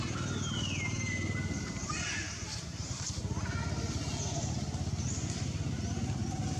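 An engine idling nearby gives a steady, fast-pulsing low rumble. Over it come a few short high squeaks and chirps, and about half a second in one high call slides down and holds a lower note for a moment.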